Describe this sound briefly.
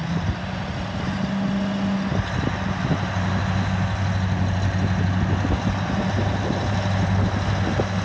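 John Deere 8850 tractor's V8 diesel engine running steadily under load while pulling a 10-furrow mouldboard plough. It grows louder as the tractor draws near.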